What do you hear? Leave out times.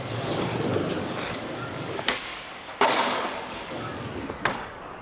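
Skateboard wheels rolling, broken by several sharp clacks and thuds of the board: pops, landings and slams.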